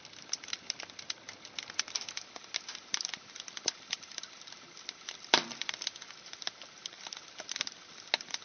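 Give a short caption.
Wood fire crackling in a small sheet-metal tent stove, a dense run of snaps and pops with rustling.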